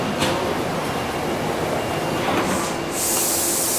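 Taipei Metro C301 train standing at the platform: a sharp click at the start and another just after, then about three seconds in a loud, steady hiss of air starts up and keeps going.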